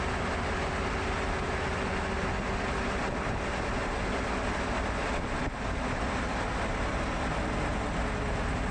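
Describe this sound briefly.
Road noise under a moving 1999 GMC 3500 pickup with a 6.5 L turbo diesel: steady tyre and wind rush with a deep drivetrain and engine hum.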